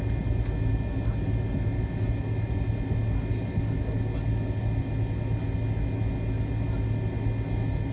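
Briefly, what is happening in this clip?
Cabin noise inside a McDonnell Douglas MD-88 taxiing: a steady low rumble and hum with a thin, steady whine from its tail-mounted Pratt & Whitney JT8D turbofans running at idle.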